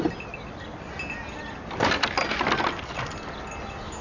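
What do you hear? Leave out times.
A wooden barn door knocks and rattles as it is opened.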